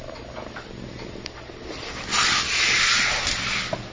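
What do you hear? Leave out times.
Domestic cat purring steadily while being stroked, a low continuous rumble.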